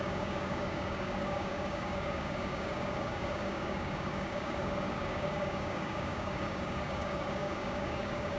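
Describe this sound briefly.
Steady motor hum with several constant tones, unchanging throughout.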